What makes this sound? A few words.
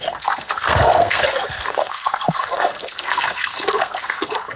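water splashing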